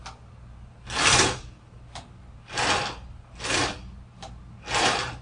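Geared motor and VersaPlanetary gearbox driving a robot arm in short whirring bursts, five moves of about half a second each, with faint clicks between them. The arm is swinging back and forth and stopping at its travel limits.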